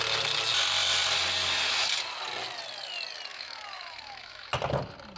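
Cordless angle grinder cutting through a steel coil spring, loud and steady for about two and a half seconds. It then breaks off and the disc spins down with a falling whine. Two short knocks follow near the end.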